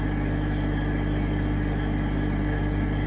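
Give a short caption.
Aquarium pump running with a steady electric hum, over a constant hiss of bubbling water.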